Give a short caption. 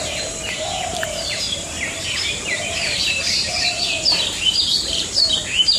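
Birds chirping and singing in spells of quick, repeated high notes, with a lower call repeating underneath and a steady high-pitched hum behind them.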